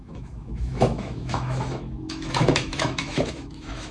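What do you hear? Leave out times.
Poodle chewing and gnawing a cardboard tube: irregular rubbing, scraping and tearing with sharp clicks scattered throughout.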